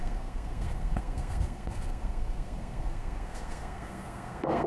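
A large ceramic bowl set down on a table, a short double clunk near the end. Before it come a few faint clicks and handling noises over a low steady hum.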